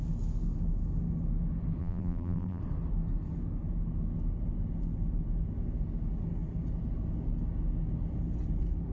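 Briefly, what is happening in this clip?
Steady low road rumble inside the cabin of a Volkswagen Golf Mk7 driving at speed: tyre and engine noise.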